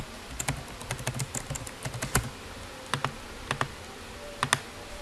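Typing on a computer keyboard: irregular, scattered key clicks.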